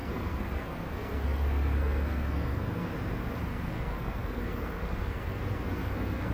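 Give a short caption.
Residential room tone.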